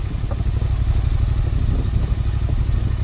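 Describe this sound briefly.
Motorcycle engine running steadily at low speed while the bike is ridden slowly, as a continuous low rumble.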